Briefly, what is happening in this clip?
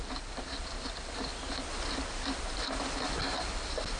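Scattered small clicks and taps of a screwdriver and gloved hands working the screws and plastic engine cover of a lawnmower.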